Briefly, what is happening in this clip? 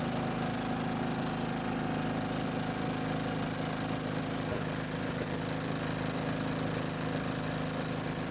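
Five-horsepower rototiller engine running steadily, belt-driving the impeller of a grain impact huller.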